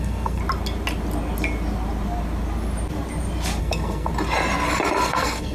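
A glass cup knocking and scraping on a tabletop as it is picked up, in a short cluster of clinks loudest about five seconds in, after a few faint clicks.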